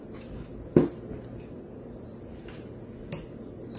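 A few small sharp clicks from fingers and nails working at the plastic DJI Mavic Air remote controller while peeling its protective stickers off; the loudest click comes about a second in, with two lighter ticks near the end.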